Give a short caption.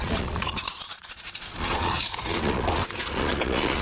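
Close-miked crunching and chewing of Harvest Snaps green pea snack crisps, a dense run of crisp crackles with no pauses.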